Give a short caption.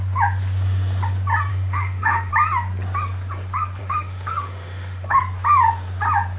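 Puppies yipping and whimpering at their food bowls, many short high cries in quick runs throughout.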